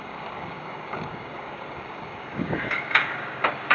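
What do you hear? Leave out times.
Steady road and wind noise from a moving vehicle.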